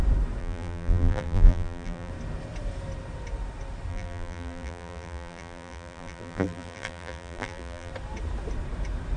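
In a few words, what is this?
turn signal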